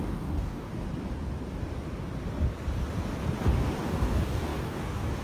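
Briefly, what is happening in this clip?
Ocean surf breaking in white foam against a rocky shoreline, a continuous wash of waves, with wind buffeting the microphone.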